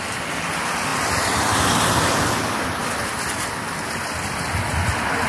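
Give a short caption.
Cars passing on a road close by.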